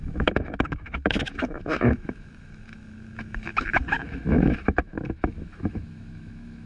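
Kayak paddle strokes: the paddle splashing into the water and knocking against the kayak in two quick runs, with one heavier thump near the middle, over a steady low hum.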